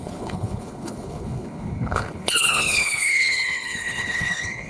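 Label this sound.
whistling rocket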